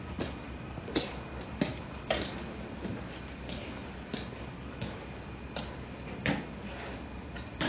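Slow, measured footsteps of hard-soled dress shoes on a concrete floor, about one and a half steps a second. The steps grow louder near the end as the walker comes close.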